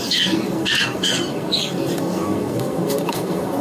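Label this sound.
dog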